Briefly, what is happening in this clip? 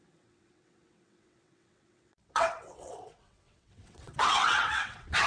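A faint steady hum.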